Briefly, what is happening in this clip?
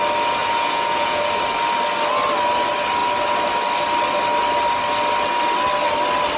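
Bissell CrossWave wet-dry floor cleaner running over a rug: a steady high motor whine that dips briefly in pitch now and then.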